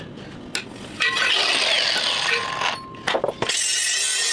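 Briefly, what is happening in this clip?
Cordless angle grinder grinding a steel wheel rim, throwing sparks: a loud high whine with harsh grinding noise, broken by several short pauses before it carries on.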